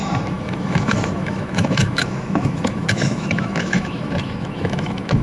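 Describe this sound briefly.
Scattered small metallic clicks, clinks and scrapes of battery terminal clamps being fitted by hand onto a car battery's posts.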